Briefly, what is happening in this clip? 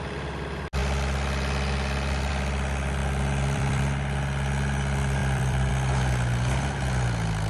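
Mahindra 475 DI tractor's diesel engine running loud and steady under load with a trolley full of red mud.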